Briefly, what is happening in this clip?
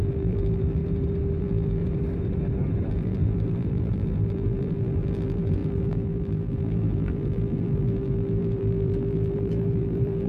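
Airliner cabin noise while taxiing: the jet engines running at low power make a steady low rumble, with a constant hum running through it.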